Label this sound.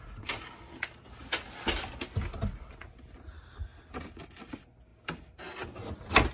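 dog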